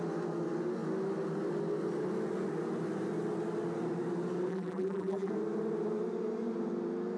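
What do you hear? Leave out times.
A pack of BriSCA F2 stock cars racing together on an oval, several engines rising in pitch as they accelerate along the straights and falling back as they lift for the bends.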